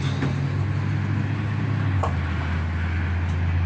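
Steady low hum of an idling engine, with a single light knock about two seconds in.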